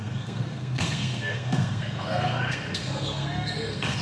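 Indoor volleyball rally in a gym hall: a sharp smack of the ball about a second in, then players calling out on court, with another ball contact near the end.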